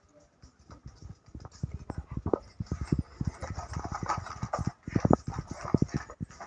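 Footsteps of several people in sandals slapping on a concrete floor: a quick, irregular run of short knocks that starts about one and a half seconds in.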